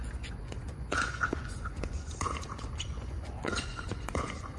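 Pickleball paddles striking a plastic pickleball in a rally: four sharp pocks, each with a brief ringing, about a second and a quarter apart, the last two closer together. Fainter ticks fall between them.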